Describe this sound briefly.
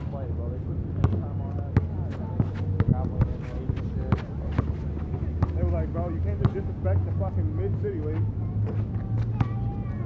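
Basketball bouncing on an asphalt court.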